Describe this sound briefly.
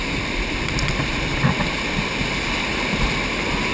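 Steady rushing of the Colorado River around a drifting raft, with the rapid downstream, and a few faint taps.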